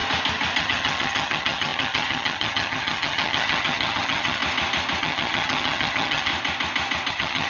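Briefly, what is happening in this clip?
Diesel engine of a lifted Wheel Horse garden tractor idling steadily with an even, rapid pulse, shortly after a cold start.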